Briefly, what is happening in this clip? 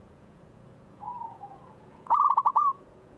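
Zebra dove (perkutut) cooing.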